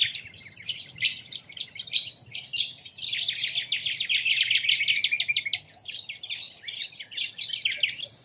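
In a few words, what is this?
birds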